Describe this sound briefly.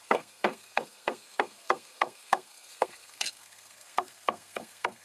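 Meat cleaver chopping raw meat into mince on a wooden log chopping block. A few scattered knocks come first.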